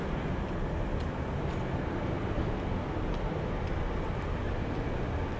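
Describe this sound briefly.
Steady city street ambience: a low, even hum of traffic, with a few faint clicks here and there.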